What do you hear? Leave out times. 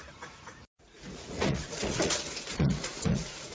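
People laughing in short repeated bursts.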